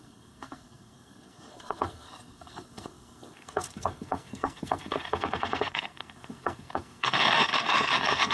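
Crackling and popping from the speaker of a 1950s Bulova All American Five tube radio as its tubes are wiggled in their sockets, the sign of slightly dirty tube sockets. The pops come in quick runs, then a loud burst of static lasts about a second and a half near the end.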